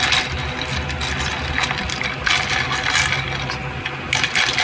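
Small dog eating from a bowl: short bursts of crunching and clicking, a few times, as it chews and its muzzle works in the bowl.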